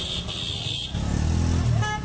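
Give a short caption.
Busy street traffic.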